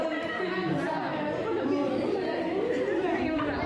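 Chatter of a group of people talking over one another in a hall.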